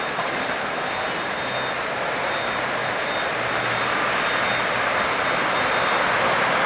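Distant WAG-7 electric locomotive and container freight train approaching, a low rumbling noise that slowly grows louder. Short high chirps repeat over it, with a thin steady high whine in the first half.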